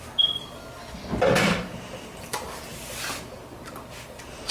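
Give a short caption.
Kitchen handling noises: a few light clicks and knocks.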